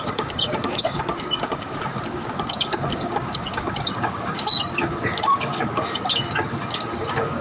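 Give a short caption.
Workshop ambience: scattered, irregular light metallic clicks and taps over a faint steady high whine.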